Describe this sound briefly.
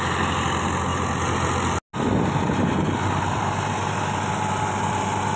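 Tractor-driven wheat threshing machine running: a steady engine drone with a steady high whine over it for much of the time.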